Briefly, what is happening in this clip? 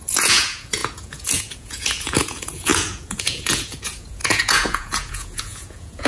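Slime and soft clay squished out of plastic molds and stretched by hand: irregular sticky clicks, crackles and tearing pops.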